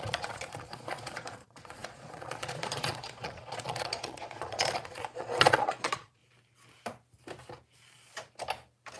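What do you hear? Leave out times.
Pattern paper and cardstock being handled on a cutting mat: irregular rustling and shuffling with small taps and clicks.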